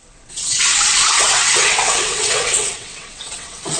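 Water poured from a plastic measuring jug into the stainless-steel mixing bowl of a Monsieur Cuisine Connect food processor. A steady splashing pour starts about half a second in and tails off about three seconds in.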